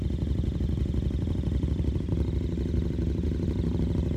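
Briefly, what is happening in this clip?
KTM 1290 Super Duke R's V-twin engine, breathing through an Austin Racing exhaust can and link pipe, idling very loudly and blipped hard several times.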